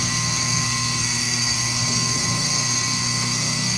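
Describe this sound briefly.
Steady electrical mains hum with several thin, high whining tones above it.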